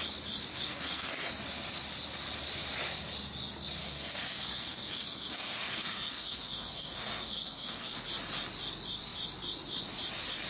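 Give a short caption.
A steady high-pitched chorus of insects, one trilling with a fast pulsing beat, under intermittent rustles and crackles of palm fronds and leafy branches being handled and laid down.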